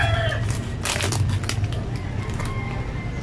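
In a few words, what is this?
animal call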